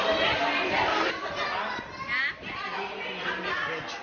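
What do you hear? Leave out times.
Indistinct chatter: several people talking over one another, none of it clear enough to make out.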